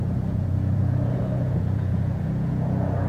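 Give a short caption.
Steady low rumble of a running vehicle engine.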